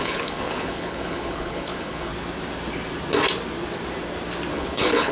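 Raw chicken pieces put into a wok by hand: a few sharp knocks against the pan, the loudest about three seconds in and a quick pair about four and a half seconds in, over a low steady hiss.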